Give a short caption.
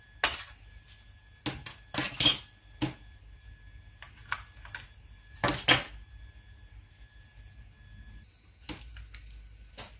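Scattered clicks, taps and snaps of a Nokia N93 phone's casing being handled and opened by hand, at irregular intervals, with a few sharper clicks standing out.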